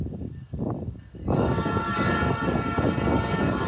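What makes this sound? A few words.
train horn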